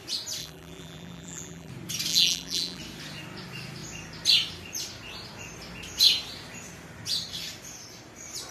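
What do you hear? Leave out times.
Small birds chirping over and over, many short, quick calls scattered throughout.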